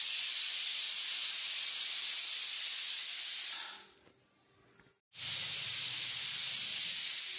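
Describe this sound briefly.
Pressure cooker on a gas stove hissing steadily as steam escapes from its vent.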